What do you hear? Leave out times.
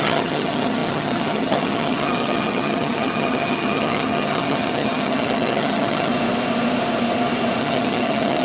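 Samsung SMT pick-and-place machine running.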